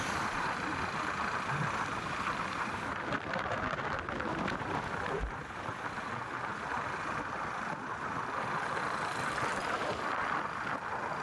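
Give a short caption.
Steady rushing noise of a vehicle travelling along a road, mixed with wind on the microphone.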